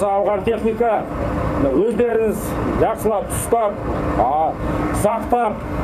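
A man speaking into a microphone outdoors in a steady stream of speech, over a continuous low rumble.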